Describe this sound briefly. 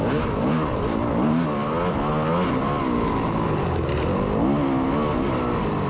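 Yamaha YZ250FX's 250 cc four-stroke single-cylinder dirt bike engine, loud and close, revving up and down over and over as it is ridden hard along a dirt trail, its pitch rising and falling with throttle and gear changes.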